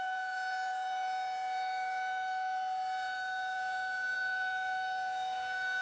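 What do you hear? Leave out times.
Federal Signal 2001-SRNB rotating warning siren sounding a steady single tone, the alert signal of a monthly siren test. The pitch holds level as the horn turns.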